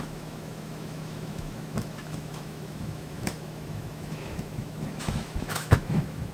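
Sparse light clicks and scrapes of a small knife worked into a tatami mat along its cloth border, with a few sharper clicks near the end, over a steady low hum.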